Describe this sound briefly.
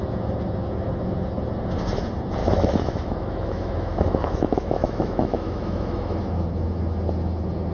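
City bus driving along, heard from inside the passenger cabin: a steady low engine and road drone.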